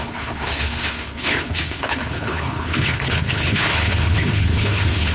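Water poured from a small container splashing through a perforated plastic crate onto wet concrete, heaviest in the last couple of seconds, with a few light knocks of plastic.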